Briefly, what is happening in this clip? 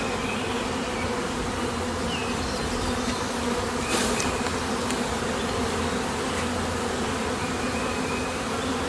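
Honey bees from a newly installed package swarming around an open hive, a steady low hum of wingbeats as they settle in and move toward the queen's scent.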